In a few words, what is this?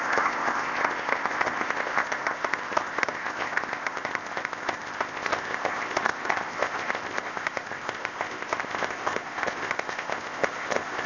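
audience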